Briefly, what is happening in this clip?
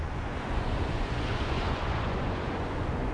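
Ocean surf breaking and washing in shallow water, with wind rumbling on the microphone.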